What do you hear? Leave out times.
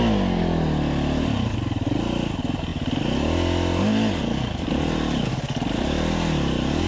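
2015 Husqvarna FE 350's single-cylinder four-stroke engine revving up and down as the dirt bike is ridden.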